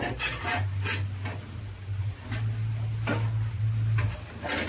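Dishes and kitchenware clinking and knocking in a plastic dish rack as someone rummages through its lower shelves: a scatter of sharp clicks and knocks, with a cluster of them near the end.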